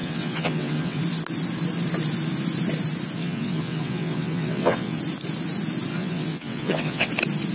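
A steady outdoor background drone, with a few brief soft clicks as a man drinks water from a plastic bottle.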